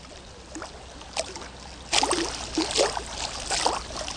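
Small waves lapping and splashing against the bank at the water's edge, over a steady low wind rumble on the microphone; the splashing grows busier and louder about two seconds in.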